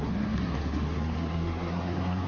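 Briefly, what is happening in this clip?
Inside a 2002 Blue Bird CS transit bus under way: the Cummins ISC inline-six diesel and Allison automatic transmission run steadily, with a thin high whine throughout.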